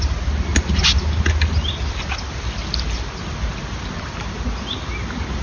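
A few short sharp clicks in the first second and a half over a steady low rumble of wind, with faint short bird chirps, as a hooked carp is played in to the landing net at the water's edge.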